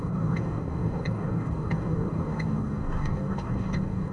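Steady car engine and road rumble heard from inside the cabin, with a turn-signal indicator ticking evenly, about one and a half ticks a second.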